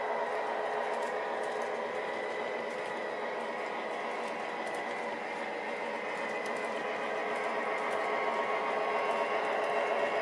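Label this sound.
model train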